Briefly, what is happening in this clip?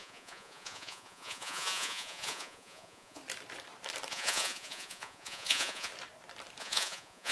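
Clear plastic zip bag crinkling and rustling in irregular bursts as collard green leaves and a paper towel are packed into it and the bag is pressed flat to push the air out.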